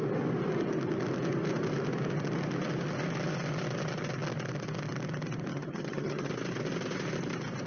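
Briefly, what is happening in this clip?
Rocket launch noise: the engines and boosters giving a loud, steady rushing rumble during lift-off and climb.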